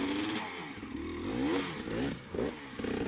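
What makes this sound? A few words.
dirt bike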